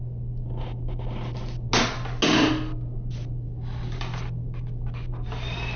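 Handling rustles and small clicks, with two short, loud rustles about two seconds in, over a steady low hum.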